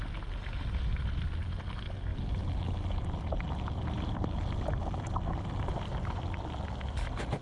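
Fish fillets frying in oil in a pan over a wood fire, sizzling with a dense, steady crackle, over a low wind rumble on the microphone.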